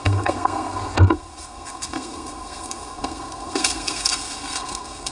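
Close handling noises: a few sharp clicks and a knock, the loudest about a second in, then a brief faint scratchy rustle near the end.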